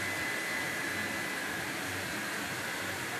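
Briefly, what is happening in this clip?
Electric air blower inflating a transparent water walking ball: a steady rushing hiss with a faint high whine, heard from inside the ball.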